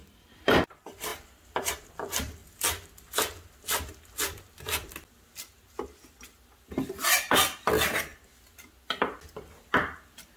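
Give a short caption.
Rice being washed by hand in a stainless steel bowl: a string of short swishes and light knocks of water and grains against the metal.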